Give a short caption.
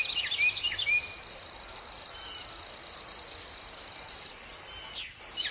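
Steady high-pitched shrilling of field insects.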